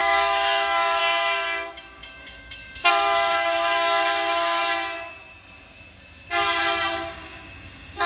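Diesel locomotive's multi-note chime air horn sounding the grade-crossing signal as the train approaches. A long blast ends about two seconds in, then come a second long blast, a short one, and the final long blast starting near the end. A crossing bell rings in the gap after the first blast.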